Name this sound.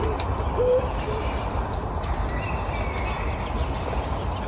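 bird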